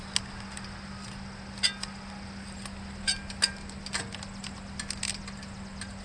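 Light, scattered clicks and clinks, about half a dozen, from hand work on the air cleaner housing and carburetor mounting bolts of a Honda GC160 engine, over a steady low hum.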